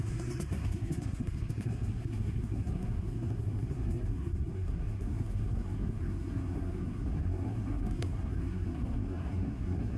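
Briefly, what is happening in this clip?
Sakai TS205 pneumatic-tyre roller's diesel engine running steadily as the roller drives over fresh asphalt.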